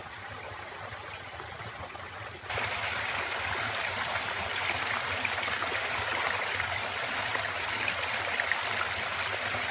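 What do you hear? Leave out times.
Small forest creek running and trickling steadily.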